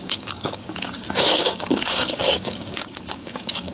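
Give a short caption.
Close-up eating sounds of whole shell-on prawns: shells crunching and crackling between the teeth.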